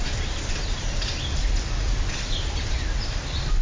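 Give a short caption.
Outdoor ambience.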